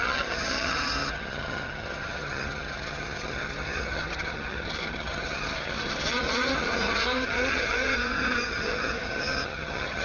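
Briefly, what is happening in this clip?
Snowmobile engines running in a racing pack, heard from aboard one sled.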